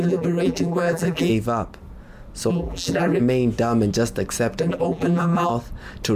The Book Cafe, Harare, Zimbabwe - Upmost, “Lost for Words…”
Ngonidzashe Tapiwa aka Upmost, “Lost for Words…”
some were broadcast in Petronella’s “Soul Tuesday” Joy FM Lusaka on 5 Dec 2012: